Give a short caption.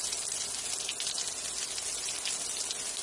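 Light rain falling: a steady high hiss scattered with many small drop ticks.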